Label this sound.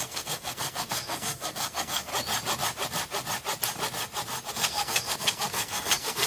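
hand saw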